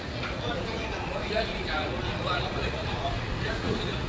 Traffic Sound, Walking through the market